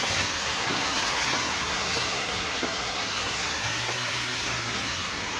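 Steady rushing street noise from passing traffic, with wind on the microphone.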